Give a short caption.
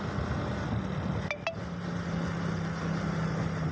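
Motorcycle engine running steadily under way, with rushing noise from the ride.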